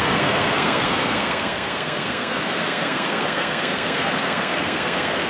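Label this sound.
creek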